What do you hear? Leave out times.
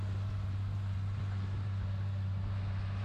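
Tractor engine running at a steady speed with a constant low hum, pulling a trailed crop sprayer across a wheat field.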